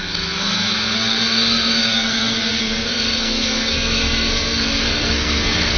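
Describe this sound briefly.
Snowmobile engine running as the sled crosses a snowy field.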